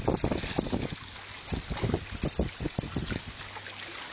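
Small waves lapping and slapping irregularly against stones at the water's edge, with wind noise on the microphone.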